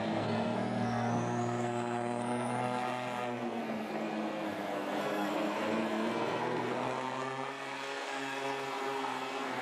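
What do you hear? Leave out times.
Diesel semi-truck engine at full throttle under heavy load, pulling a weight-transfer sled.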